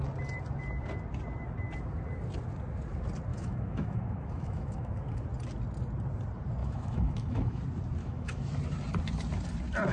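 A car's engine running with a steady low hum, while its warning chime beeps about five times in the first couple of seconds. Scattered clicks and knocks of people getting settled in the car run over it.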